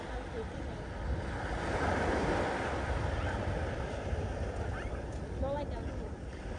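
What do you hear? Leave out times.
Small waves breaking and washing up the sand at the shoreline, with wind rumbling on the microphone.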